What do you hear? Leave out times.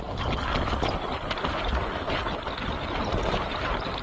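Wind buffeting the microphone over a steady low rumble while travelling.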